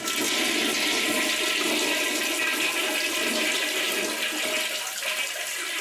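Toilet cistern flushing after its dual-flush push button is pressed, with the water supply turned off so the cistern empties. The rush of water is strongest about half a second in and dies away near the end.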